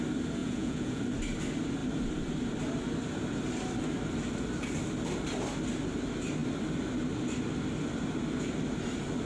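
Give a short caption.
Busy commercial kitchen wok line: the steady rushing noise of gas wok burners and the extraction hood running, with a few short metallic clanks and scrapes of spatulas against woks.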